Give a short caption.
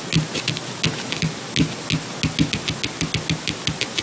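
Long painted fingernails tapping on a tabletop: sharp, light clicks in an irregular patter.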